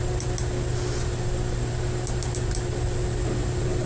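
Light clicks of computer controls: two about half a second in, then four in quick succession a little after two seconds, over a steady low hum.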